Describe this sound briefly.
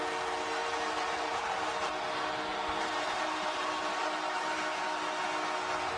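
Arena goal horn sounding continuously, a steady multi-tone blast signalling a home-team goal, over a loud, sustained crowd cheer.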